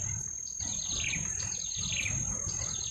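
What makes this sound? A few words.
birds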